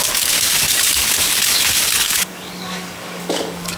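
A rapid clatter of running footsteps for about two and a half seconds. Then it turns quieter, with a low steady hum.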